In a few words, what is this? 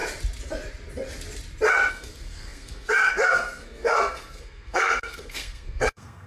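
dog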